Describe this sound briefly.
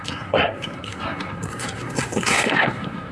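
Dry pine needles and twigs crackling and snapping in irregular crunches as a hand digs a porcini (king bolete) out of the forest litter.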